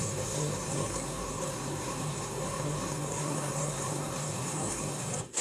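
Dolce Gusto capsule coffee machine brewing espresso: its pump hums steadily, then cuts off about five and a half seconds in with a sharp click as the brew ends.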